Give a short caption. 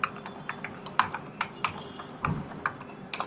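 Typing on a computer keyboard.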